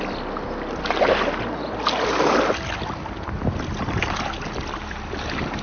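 Double-bladed kayak paddle dipping and splashing in floodwater as a kayak is paddled along, in irregular strokes, over a steady low wind rumble on the microphone.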